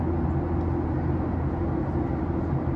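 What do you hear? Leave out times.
Steady cabin drone inside a Boeing 737-800 with its CFM56-7B engines running: a loud low hum that holds an even pitch with no spool-up or change.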